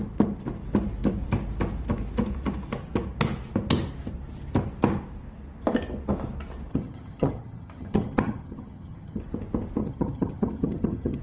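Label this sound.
dough kneading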